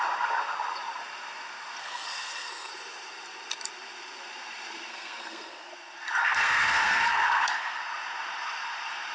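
Street sound from a spy recording of a camouflaged 2018 Shelby GT500 prototype: low background noise, then a loud burst of exhaust noise about six and a half seconds in that lasts about a second.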